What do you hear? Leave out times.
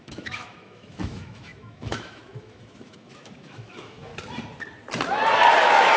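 Badminton rally.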